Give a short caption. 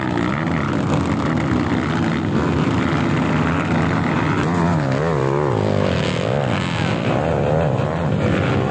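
Trail motorcycle engines revving hard, their pitch climbing and falling as the bikes labour up a steep hill climb. The sound comes as several clips cut together, with brief sudden silences between them.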